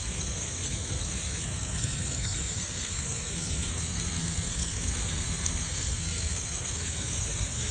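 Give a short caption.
Freezing rain falling around a burning wood bonfire: a steady hiss, with a few faint crackles from the fire.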